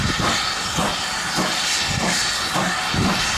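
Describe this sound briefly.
GWR Manor class 4-6-0 steam locomotive No. 7823 working slowly.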